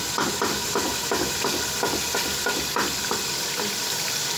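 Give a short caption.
Turnips and meat frying in an aluminium pressure-cooker pot, sizzling steadily, while a wooden spoon stirs them.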